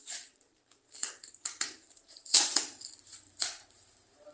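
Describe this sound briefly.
Brown paper envelope of a postal parcel being handled and torn open by hand: a series of short paper crackles and tears.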